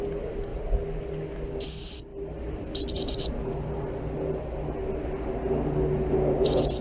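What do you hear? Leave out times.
Gundog whistle blown to handle a Labrador on a retrieve.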